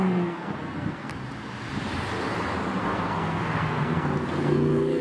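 Cars driving slowly past in a line: engine hum and tyre noise, with a passing engine's note falling in pitch at the start and another engine note coming up near the end.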